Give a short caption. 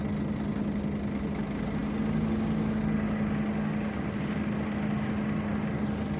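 Scania bus's engine and radiator cooling fan running, heard from inside the saloon while the bus is under way.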